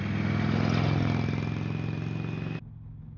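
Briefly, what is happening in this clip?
Indian Chieftain Dark Horse motorcycle's V-twin engine passing close by.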